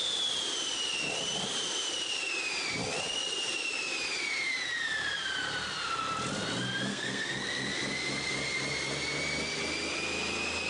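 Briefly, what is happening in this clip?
Cummins QSM11 inline-six diesel engine running, revved up and down in several short blips.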